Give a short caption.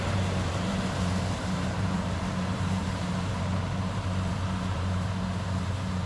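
Rice combine harvester's engine running steadily, a low hum under a wide hiss of machine noise.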